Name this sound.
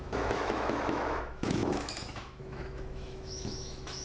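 plastic sheet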